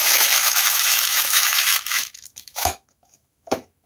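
Crumpled paper wrapping crinkling and tearing as a knife is unwrapped from it, for about two seconds. Then two sharp knocks, a little under a second apart.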